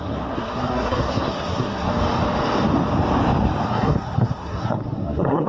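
Steady distant engine rumble, building slowly and dying away about five seconds in.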